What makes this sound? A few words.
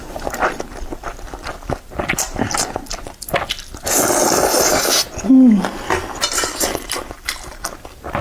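slurping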